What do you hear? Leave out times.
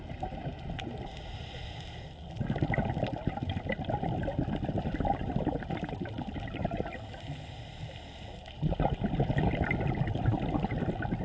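Scuba diver breathing through a regulator underwater.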